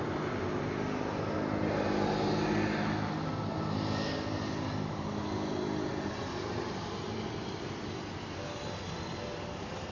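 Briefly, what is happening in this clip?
A motor vehicle's engine running steadily, with road traffic.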